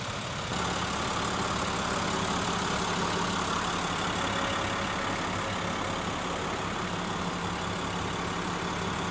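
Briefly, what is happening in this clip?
International box truck's diesel engine idling steadily.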